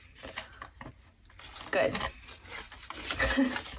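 Paper banknotes rustling faintly as they are handled and tucked into a clear plastic cash holder, in soft scattered strokes.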